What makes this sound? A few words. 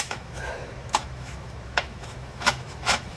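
plastic bottle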